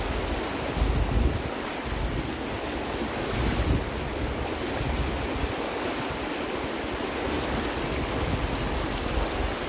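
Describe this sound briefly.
Shallow river (the North Fork of the Virgin River) rushing steadily over stones, with wind buffeting the microphone in uneven low gusts.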